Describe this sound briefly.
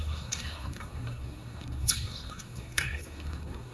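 Close-up chewing of crispy smashed fried chicken and rice eaten by hand, with wet mouth sounds and scattered sharp clicks and crunches.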